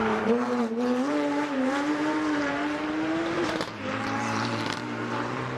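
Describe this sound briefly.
Rally cars driven hard: engines revving, their pitch climbing and dropping again and again through gear changes.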